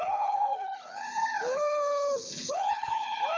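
Loud, drawn-out howls, several overlapping, each rising and then falling over about half a second to a second, with a short lull about half a second in.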